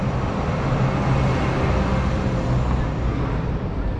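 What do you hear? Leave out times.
A motor vehicle passing close by in street traffic.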